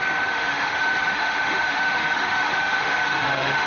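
Metal lathe running at a slow 110 RPM with a steady high whine over its running noise, while a long-series 10 mm drill takes a light starting cut into grade 5 titanium so that the hole runs true.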